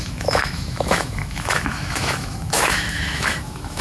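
Footsteps of a person walking at an easy pace on a gravel path, about two steps a second, over a steady low rumble.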